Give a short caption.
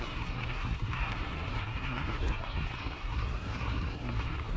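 Wind rushing over an action camera's microphone during a fast mountain-bike descent, mixed with knobby tyres rolling on the dirt trail. Occasional sharp knocks and rattles come from the bike over bumps.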